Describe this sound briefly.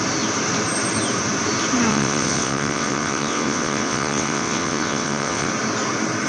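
A steady rushing noise with a few faint bird chirps.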